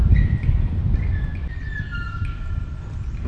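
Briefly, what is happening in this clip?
Wind buffeting the microphone in a low rumble, with a run of high squeaks that each hold a pitch briefly and step up and down.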